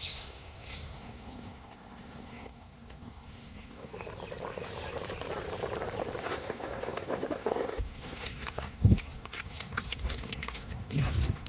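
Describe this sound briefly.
A steady, high-pitched chorus of insects, with scattered knocks and scrapes of a spoon and lid on a clay cooking pot.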